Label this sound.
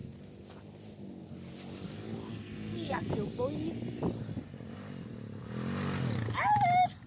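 ATV engine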